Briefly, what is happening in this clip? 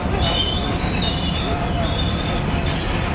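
Freight train of covered hoppers and tank cars rolling past a grade crossing: a steady loud rumble and rattle of steel wheels on rail.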